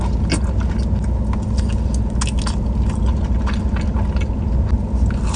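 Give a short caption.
Close-up eating sounds: a person chewing big mouthfuls of fried food, with crisp crunches now and then, over a steady low hum.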